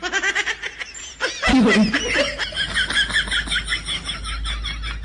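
Laughter: a fast, even run of high-pitched 'ha-ha' pulses, about five a second, through the second half.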